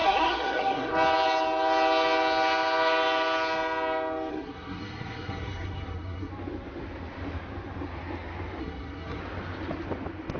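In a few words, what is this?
train horn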